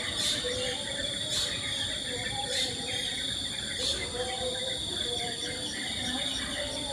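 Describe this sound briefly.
Morning chorus of birds calling over a steady high-pitched drone of insects.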